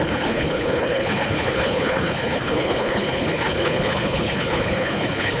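Freight train of bulk hopper wagons rolling past close by: a steady rumble of wheels on rail, with a steady high-pitched whine over it.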